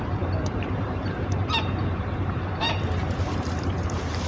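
Geese honking, two short calls about a second apart, over a steady low hum.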